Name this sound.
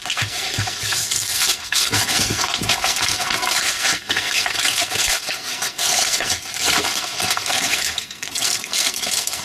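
plastic bag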